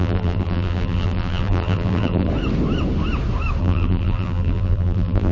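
Steady wind and water noise on a boat at sea, with a bird calling a quick series of about a dozen short notes, each rising and falling, about three a second, through the middle.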